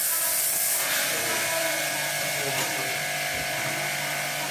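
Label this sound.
electric motor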